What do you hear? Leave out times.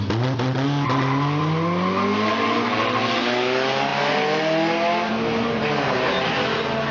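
Honda Civic race car's four-cylinder engine accelerating hard away from a pit stop. The pitch climbs, drops back and climbs again as it shifts up through the gears.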